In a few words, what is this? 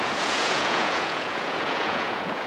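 water splash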